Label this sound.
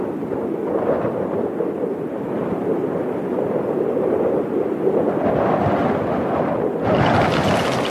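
tyres on gravel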